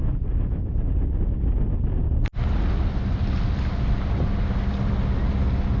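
Wind buffeting the microphone on a sailboat under way, with the steady low hum of the boat's engine as it motor-sails. A brief dropout comes about two seconds in, after which the wind rush turns hissier.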